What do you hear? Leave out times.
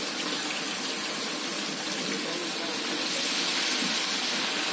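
Chicken 65 pieces deep-frying in hot oil in an iron kadai: a steady, hissing sizzle of oil bubbling hard around a freshly added batch.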